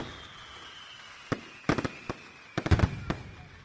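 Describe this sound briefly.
Aerial firework shells bursting in a display: about ten sharp bangs.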